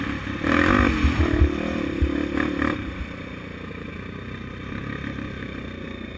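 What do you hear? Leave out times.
Honda 400EX quad's air-cooled single-cylinder four-stroke, bored to 440 with stage 2 Hot Cams, rejetted and breathing through a Pro Circuit T-4 aftermarket muffler, revving up and dropping off again and again as it is ridden hard around a dirt track.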